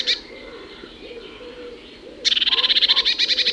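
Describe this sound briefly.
Eurasian blue tit calling.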